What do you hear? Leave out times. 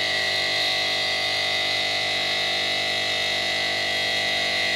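The water-cooled circular blade of a CNC five-axis stone bridge saw cutting through a stone slab: a loud, steady, high-pitched whine with several constant tones.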